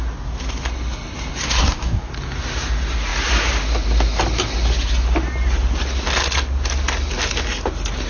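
Hands handling a plastic-bottle bird trap: scattered light clicks and taps with short crinkling rustles of thin plastic.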